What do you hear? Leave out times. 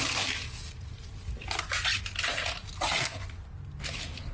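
Clear plastic wrap crinkling and tearing in repeated bursts as it is pulled off a cylinder head.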